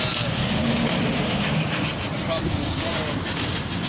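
A steady low rumble, like a motor running, under faint background voices, with one sharp click about a second in.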